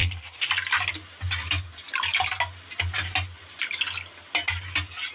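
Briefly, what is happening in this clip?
Thick homemade curd being churned by hand with a small steel bowl in a large steel vessel, in place of a churning stick.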